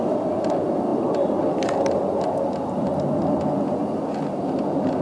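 Overflying Navy jet aircraft: a loud, steady, deep rumble with no break, with a few faint clicks over it.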